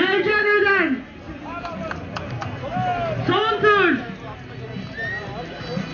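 A man calls out twice in long drawn-out shouts, each rising and then falling in pitch. Between the shouts come a few hoofbeats of rahvan horses on a dirt racetrack.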